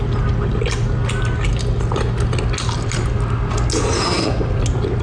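Mouth sounds of someone eating abalone: scattered faint clicks and smacks of chewing, with one brief louder wet burst about three and a half seconds in as the piece is bitten.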